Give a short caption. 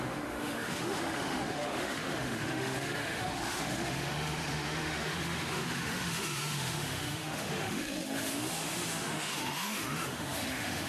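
Several motocross bikes racing on a dirt track, their engines revving up and down, the pitch rising and falling continually as they accelerate and back off.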